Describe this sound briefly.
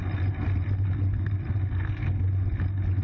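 Loud, steady low rumble of road vibration and wind picked up by a seat-mounted GoPro Hero 2 in its housing while the bicycle rides through wet city traffic.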